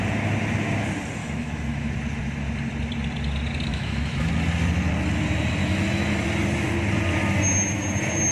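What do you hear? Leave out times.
Excavator's diesel engine running close at hand.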